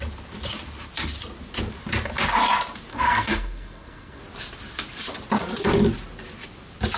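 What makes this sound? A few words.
paper trimmer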